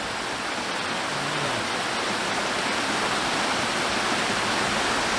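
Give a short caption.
Waterfall pouring over a rock step into a stony stream.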